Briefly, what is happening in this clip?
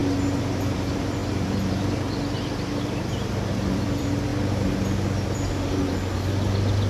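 A steady low engine hum.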